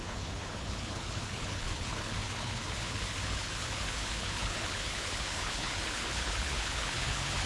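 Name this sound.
street ambience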